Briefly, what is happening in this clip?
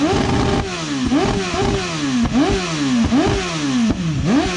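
BMW S1000R inline-four with an Akrapovic exhaust idling steadily.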